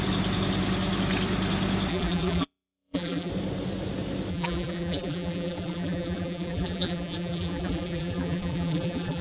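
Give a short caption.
A motor vehicle's engine running steadily at idle.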